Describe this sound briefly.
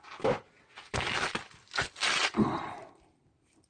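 Hands handling thin steel shims and a small oil pump thrust plug.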